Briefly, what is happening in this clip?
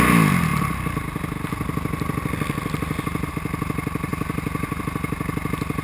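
Motocross bike engine idling steadily.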